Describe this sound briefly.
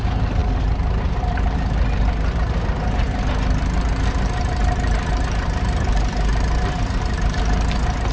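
Ferguson TEF20's 2.1-litre four-cylinder diesel engine running steadily under load as the tractor pulls its two-furrow mounted plough through the soil.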